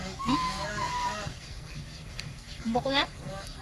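Farmyard chickens clucking and calling: a run of short arching calls in the first second and a half, then a sharper rising call about three seconds in.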